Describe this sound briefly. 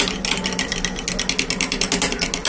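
Metal fork whisking custard powder and cornflour into milk in a small glass bowl, its tines clicking quickly against the glass.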